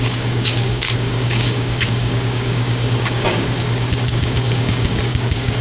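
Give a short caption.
Scattered light clicks and ticks of a clear plastic tray of flake gunpowder being tilted and fingered, the flakes shifting against the plastic, over a steady low hum.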